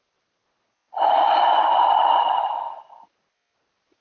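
A woman's long audible breath, about two seconds long and fading out, taken while holding a yoga pose. It is the only sound, with silence before and after it.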